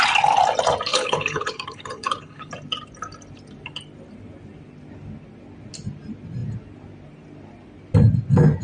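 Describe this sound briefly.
Hot herbal infusion poured from a saucepan through a stainless-steel mesh strainer into a glass mug.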